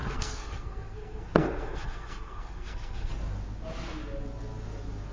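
Kitchen knife slicing through rolled dough and scraping and knocking on a floured wooden board, with one sharp knock about one and a half seconds in, over a steady low hum.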